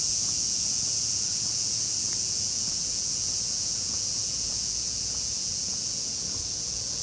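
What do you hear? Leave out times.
Chorus of cicadas, a steady high-pitched drone.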